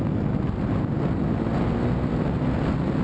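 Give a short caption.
A 250cc four-stroke single-cylinder motocross bike engine running hard under way, its pitch wandering up and down with the throttle.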